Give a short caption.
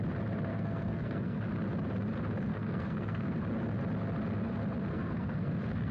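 Large helicopter hovering low, its rotor and turbine engines running with a steady, even noise and a low hum.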